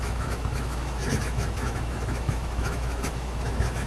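Graphite pencil writing a couple of words on paper: faint, irregular scratching strokes.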